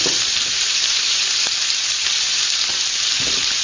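Raw ground beef sizzling in a lightly oiled frying pan that is still a little too hot, as handfuls of meat are dropped in: a steady high hiss with a few faint crackles.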